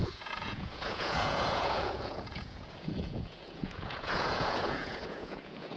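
Handling noise from a GoPro held against a puffy jacket: fabric rubbing and wind buffeting the microphone, with low rumbling and two swelling hisses about three seconds apart.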